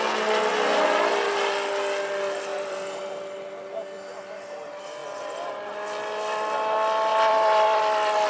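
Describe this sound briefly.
Electric motor and rotors of a large scale-model BO-105 RC helicopter whining in aerobatic flight.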